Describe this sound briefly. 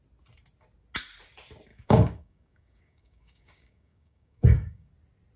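Handling noise at a wooden worktop while making a wire-rope loading coil.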